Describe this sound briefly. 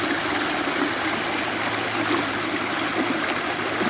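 Shallow creek water rushing and burbling over a low ledge of stones into a rocky riffle, a steady unbroken flow.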